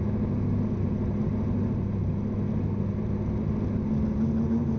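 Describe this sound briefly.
Opel GT's four-cylinder engine idling, heard close up from a car-mounted camera.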